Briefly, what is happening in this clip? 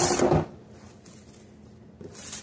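Plastic cling wrap crinkling and rustling as it is wrapped around a disk of pie dough, in several short bursts.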